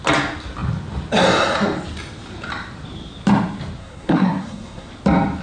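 Pens knocking and scraping on a tabletop as table percussion: a handful of sharp, irregularly spaced knocks, with a longer scratchy scrape about one and a half seconds in.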